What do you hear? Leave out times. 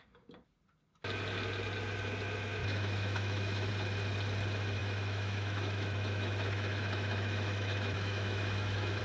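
A few light clicks and taps.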